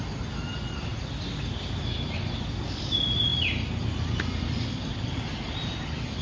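Birds calling with short whistles, the loudest about three seconds in, a held note that drops sharply in pitch at its end, over a steady low rumble. A single sharp click comes about four and a half seconds in.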